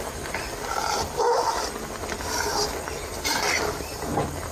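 A metal spoon stirring and scraping thick, sticky carrot burfi mixture in a steel pan. A few short pitched sounds come over it, one about one and a half seconds in and more near the end.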